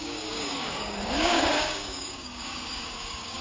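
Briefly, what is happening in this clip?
X525 quadcopter's electric motors and propellers whining in flight, the pitch wavering as the throttle changes.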